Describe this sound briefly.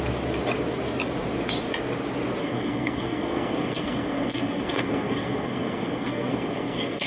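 Eating at close range: a metal spoon clicking and scraping on a ceramic plate, with chewing, over a low steady hum.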